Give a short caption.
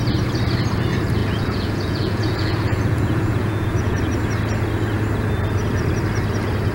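Small birds twittering and trilling in quick repeated phrases, over a steady low hum.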